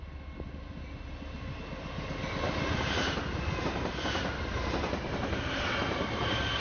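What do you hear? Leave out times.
Diesel-hauled freight train passing.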